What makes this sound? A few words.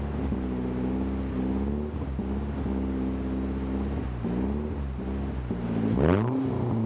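car engine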